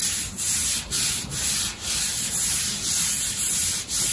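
Hand rubbing back and forth on a pine board, in repeated short strokes about two a second.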